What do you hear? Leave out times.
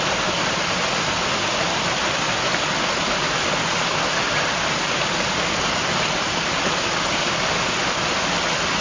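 Small rock cascade: water spilling down a series of stone ledges and running over rocks into a pool, a steady even rush of splashing water.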